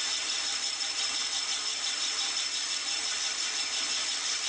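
Van Norman 944S boring bar running under its automatic feed, its cutter boring a Willys F-head engine's cast-iron cylinder: a steady machine run with a high whine over a rough cutting noise.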